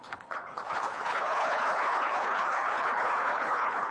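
Audience applauding, a dense patter of many hands clapping that builds about half a second in.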